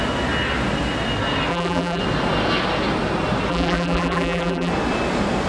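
Steady airport drop-off ambience: a continuous rumble of traffic and engines, with a faint steady high whine running through it.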